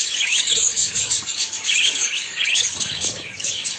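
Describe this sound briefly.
A group of budgerigars chattering and chirping continuously, many short calls overlapping.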